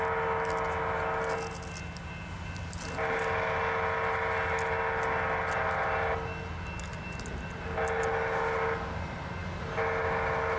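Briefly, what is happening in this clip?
Canadian Pacific diesel freight locomotive's air horn, a multi-note chord, sounding eight blasts as the train approaches. The last four go long, long, short, long: the grade-crossing signal. A steady low rumble runs underneath.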